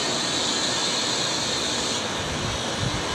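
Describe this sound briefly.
Small battery-powered DC gear motor of a toy construction-kit car whirring steadily, with a few light knocks from the car being handled.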